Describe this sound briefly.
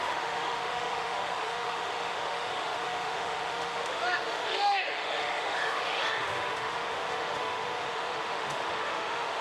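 Ambience of a youth football match in a large indoor hall: a steady hum and hiss.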